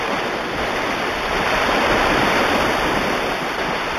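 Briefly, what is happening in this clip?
Recorded ocean surf.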